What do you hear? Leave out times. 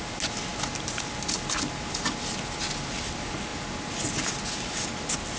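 Handling sounds on a tabletop: a scatter of small clicks and light rustles as metal alligator clips, a small disc magnet and a cloth swatch are moved about.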